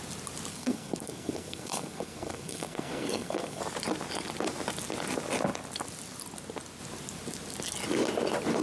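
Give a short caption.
Close-miked eating of strawberry cream shortcake: wet chewing and mouth sounds with many small clicks, and a metal fork working into the soft sponge and cream.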